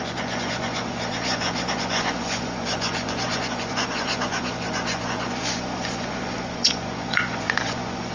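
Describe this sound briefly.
Wooden pencil writing on a lined paper notepad: faint scratching strokes of handwriting.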